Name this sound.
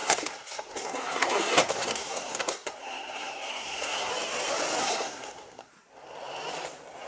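RC car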